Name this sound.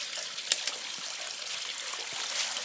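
water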